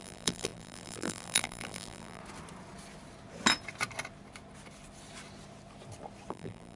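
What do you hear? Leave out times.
Metal parts of a Toyota AE86 differential (ring gear, carrier and housing) clinking and clanking as they are handled and put together by hand. Irregular knocks throughout.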